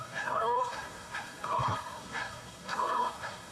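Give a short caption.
Several geese honking, faint.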